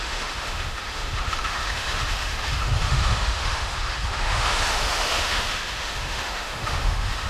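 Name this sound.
skis on snow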